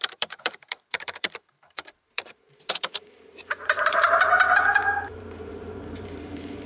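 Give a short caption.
Typing on a laptop keyboard, a run of quick clicks.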